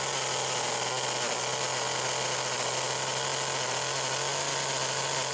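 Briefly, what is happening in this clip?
1958 Little Wonder hedge trimmer's 1 hp O&R two-stroke engine running while cutting a hedge.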